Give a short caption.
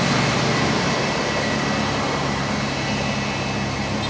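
Bombardier Challenger 350 business jet's twin turbofan engines running as the jet taxis slowly on the runway: a steady low hum with a thin, steady high whine.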